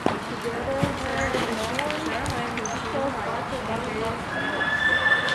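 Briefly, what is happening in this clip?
Hoofbeats of several horses walking and trotting around an indoor arena, with background chatter from people nearby.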